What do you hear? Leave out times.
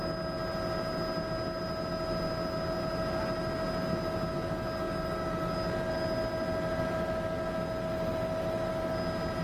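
Bell 206B-3 JetRanger III helicopter in flight, heard from inside the cabin: the Allison 250 turboshaft's steady high whine over the dense, even noise of the rotor and transmission.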